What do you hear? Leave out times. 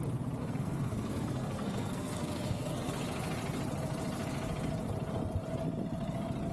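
Motorcycle engine idling steadily, with road traffic noise.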